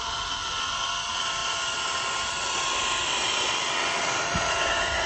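Handmade miniature Massey Ferguson 385 model tractor's small motor whining steadily at a high pitch as it drives through sand.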